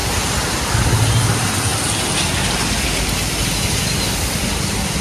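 Outdoor street noise: traffic on a wet road with wind rumbling on the microphone, the rumble swelling briefly about a second in.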